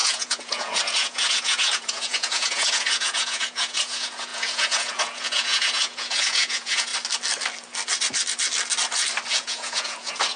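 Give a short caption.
Quick, repeated scratchy strokes of emery cloth rubbed by hand over a Mosley TA-33 antenna trap coil, scouring white aluminium corrosion off the coil wire and its connection.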